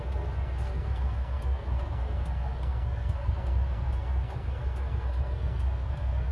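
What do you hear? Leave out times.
Steady low engine and road rumble of a moving vehicle, heard from inside its cab, with faint regular ticking over it.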